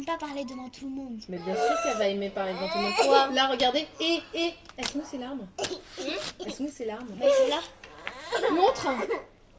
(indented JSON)
{
  "title": "Lucé, France - The child who didn't want to speak to the adults",
  "date": "2017-08-05 17:00:00",
  "description": "We are here into the entrance of the Lucé library. Children use this place as a playful spot. During the long summer holidays, there's nothing to do on the surroundings, especially in Chartres city, despising deeply the poor people living here. It's very different in Lucé as the city is profoundly heedful of this community. In fact, it means the library forms a small paradise for aimless children. These children are accustomed and come every day.\nOn this saturday evening, the library will close in a few time. Chidren play, joke, and discuss with the employees. Four children siblings are especially active and noisy. Rim (it's her first name) is a small child, I give her four years, nothing more. She doesn't want to talk to the adults. When she wants something, she asks her sisters to speak to the adult. As an education, adults refuse to answer her and kindly force her to speak to them. It's difficult for her and she's crying every time.\nIt's a completely improvised recording.",
  "latitude": "48.44",
  "longitude": "1.47",
  "altitude": "157",
  "timezone": "Europe/Paris"
}